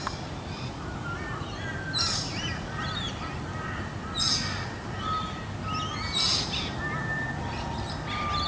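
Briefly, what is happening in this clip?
Small birds chirping and calling.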